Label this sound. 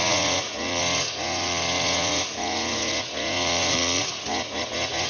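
brush cutter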